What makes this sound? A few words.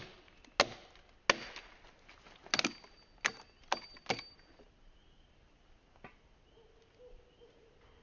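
hatchet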